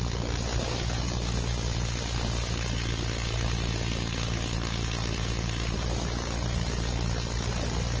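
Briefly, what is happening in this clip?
A few faint clicks.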